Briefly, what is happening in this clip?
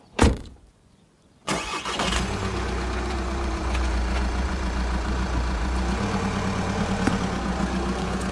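Van engine running steadily as the van is driven forward and back a few metres on snow chains, so that the newly fitted chains settle and can be tightened.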